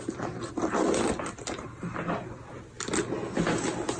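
A few soft rustles and scuffs of a Michael Kors Rhea Slim leather backpack being handled and turned over on a tabletop.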